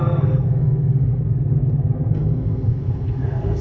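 GMC pickup truck's engine and road noise heard inside the cab as the truck drives off, a steady low drone, with a brief vocal sound at the very start.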